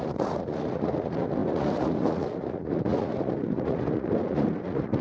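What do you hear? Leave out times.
Wind buffeting the camera microphone: a loud, rumbling rush with irregular gusts throughout.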